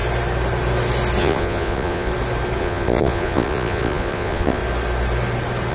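Handling noises as a white air purifier is lifted out of its cardboard box: light rustling and scraping, with one sharp knock about three seconds in and a few small ticks after it, over a steady low hum.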